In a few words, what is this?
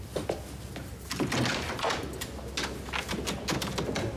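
thuds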